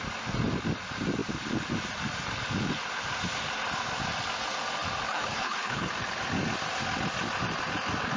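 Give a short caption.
Dodge Ram pickup truck engine running as the truck creeps through slush and standing meltwater on the ice, with a steady hiss throughout.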